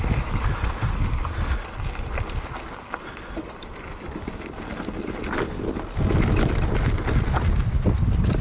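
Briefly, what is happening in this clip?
Wind rushing over the microphone and tyres rolling on a dusty dirt trail as an electric mountain bike descends, swelling and easing, with scattered knocks and rattles from the bike over bumps and stones.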